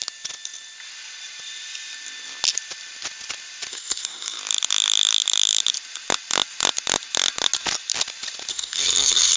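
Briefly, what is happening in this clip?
Clicks, taps and scrapes of hands and small tools working a Delft clay sand mould in a wooden flask on a steel workbench.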